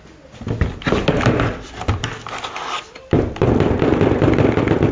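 Handling noise from a Stihl string trimmer's plastic housing being picked up and turned over: scraping, rustling and small knocks in two stretches, the second denser and louder.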